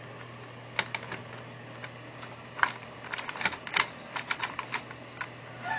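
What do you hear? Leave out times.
Scattered small clicks and taps of plastic parts as a dismantled inkjet printer's ink tubes and damper are handled, over a faint steady hum.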